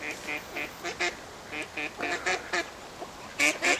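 Ducks quacking in quick runs of short calls, several a second, the loudest near the end.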